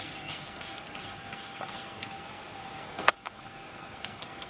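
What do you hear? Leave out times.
Hand-held trigger spray bottle of ethanol squirted over and over onto a spill to disinfect it.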